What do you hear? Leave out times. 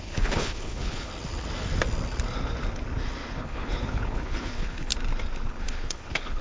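Mountain bike being ridden over dirt: tyres rolling and scuffing on the ground with the bike rattling and clicking, over a heavy rumble of wind on the microphone.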